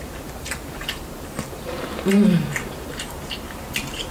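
Close-up chewing and biting of red king crab meat, with scattered sharp clicks and smacks. A short hummed voice sound comes about two and a half seconds in.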